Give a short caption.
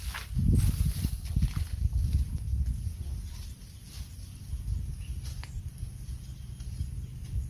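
Rustling of leaves and stems and footsteps as a person pushes through dense undergrowth.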